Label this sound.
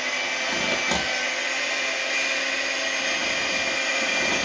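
hand mixer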